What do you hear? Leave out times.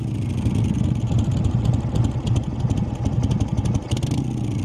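1981 Harley-Davidson Wide Glide's 1340 cc Shovelhead V-twin running loud, with several throttle blips rising and falling in pitch.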